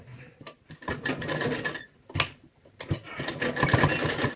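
Black straight-stitch sewing machine stitching in two short runs of rapid needle strokes, faint, with a few single clicks between the runs.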